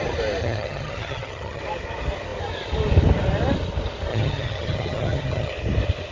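Outdoor drag-strip staging-lane background: low uneven rumble from wind on the microphone and distant car engines, with faint voices of people nearby.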